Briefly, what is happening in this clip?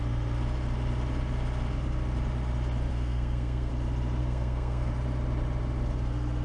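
Case 580 Super K backhoe's four-cylinder diesel engine running steadily under load, heard from inside the cab.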